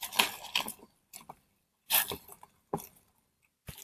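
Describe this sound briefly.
Handling noise: irregular short bursts of scraping and rustling with a few sharp clicks, separated by gaps of dead silence.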